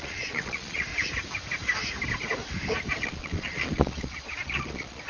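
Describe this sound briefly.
Young ducks calling over and over in short calls, with a few dull knocks from the wire-mesh door of their shelter being worked.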